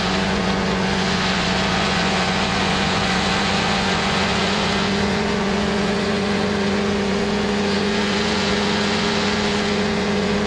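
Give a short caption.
Light aircraft's engine and propeller running steadily in flight: a constant loud drone with a steady low note, heard over rushing air noise.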